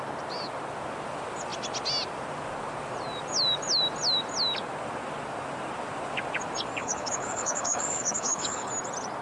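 Small birds calling over a steady background hiss: a few short chirps, then four quick down-slurred whistles about three and a half seconds in, and a rapid run of high twittering notes in the last few seconds.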